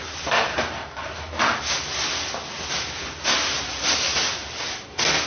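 Plastic shopping bags rustling and crinkling in several short bursts as groceries are pulled out of them.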